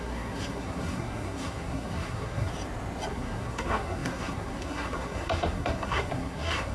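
Sugar melting to caramel in a hot nonstick frying pan, stirred with a plastic spatula: faint scattered ticks, then a cluster of sharper clicks and scrapes from the spatula on the pan about five and a half seconds in.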